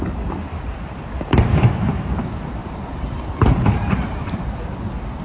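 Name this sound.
fireworks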